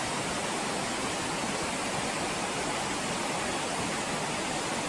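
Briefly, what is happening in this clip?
Glacier-fed river rushing through white-water rapids over boulders: a loud, steady rush of water.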